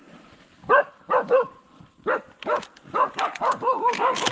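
Dogs barking and yelping in short, pitch-bending calls. The first comes about a second in, and they follow one another quickly over the second half.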